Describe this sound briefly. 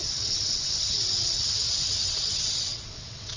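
Sleeping cat whistling through its nose.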